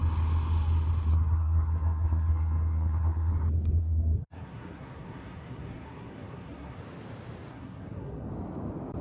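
Wind rumbling on the microphone on a sandy beach, with a steady higher tone over it that stops a little before it cuts off abruptly about halfway through. After the cut comes a softer, even wash of ocean surf.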